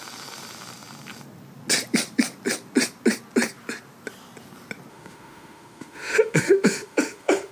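Aerosol whipped-cream can hissing for about two seconds as cream is sprayed into a child's mouth. Then the child, mouth full of cream, splutters in two runs of short bursts, about four a second, the second run louder.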